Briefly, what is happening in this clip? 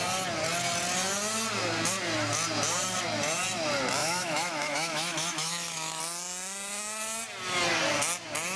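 Small two-stroke gas engine of a 1/5-scale HPI Baja RC truck revving up and down again and again.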